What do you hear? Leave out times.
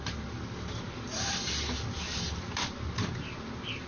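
Hands handling a laptop's plastic bottom case on a wooden desk.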